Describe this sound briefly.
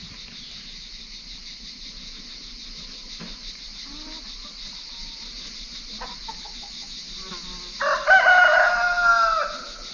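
Free-range chickens.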